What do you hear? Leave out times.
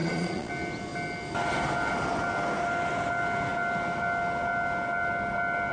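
Kotoden 1080-series electric train (ex-Keikyu 1000 series) pulling out and running past.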